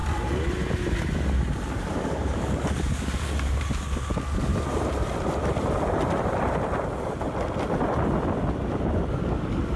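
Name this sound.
snowmobile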